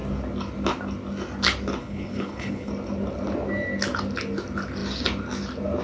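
Close-up mouth sounds of chewing a crunchy mouthful of raw green eggplant with rice and sambal, with a run of sharp crunches and wet clicks over a faint steady hum.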